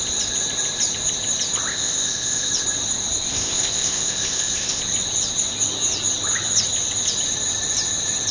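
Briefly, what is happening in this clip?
A steady, high-pitched chorus of insects with a fast ticking pulse running through it, and a few brief chirps over the top.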